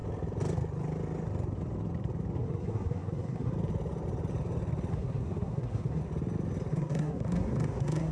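Megamoto 212 minibike's 212 cc single-cylinder engine running steadily at low speed over rough ground, with a few sharp clattering knocks from the bike jolting over ruts, several of them close together near the end.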